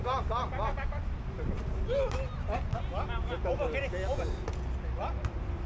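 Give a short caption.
Grass volleyball being played.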